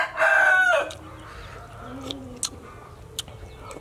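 A rooster crowing. The long crow ends with a falling note about a second in, followed by a few faint clicks.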